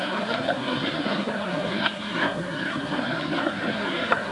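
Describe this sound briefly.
Steady, dense city street noise with snatches of passers-by's voices, picked up on a moving handheld camcorder.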